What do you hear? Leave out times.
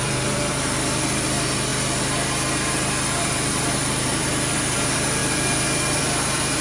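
Portable band sawmill running steadily, its gas engine and blade cutting through an English walnut log.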